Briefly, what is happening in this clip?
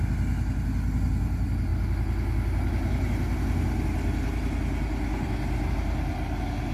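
Caterpillar 3208 V8 diesel engine of a Ford 8000 truck idling steadily.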